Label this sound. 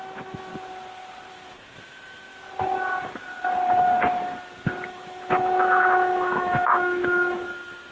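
RC airplane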